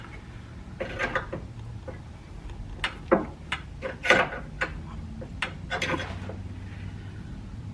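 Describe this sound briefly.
Scattered metal clanks and knocks of hand work on a lower control arm's rear mount.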